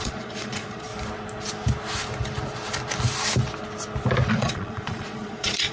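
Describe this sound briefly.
Hands handling a photobook album and photocards on a table: scattered light taps and clicks of cards and card-stock pages.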